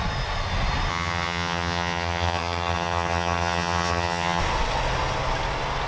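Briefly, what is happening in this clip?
Tractor engine running steadily as it works the field.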